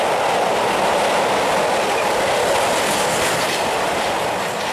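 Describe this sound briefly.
Freight wagons rolling past at speed close by: a steady rumble of wheels on rail with clickety-clack and a few brief high squeals.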